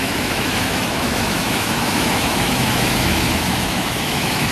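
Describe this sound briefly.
Road traffic on a wet road.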